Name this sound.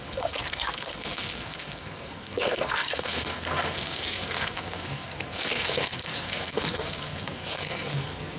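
pouring liquid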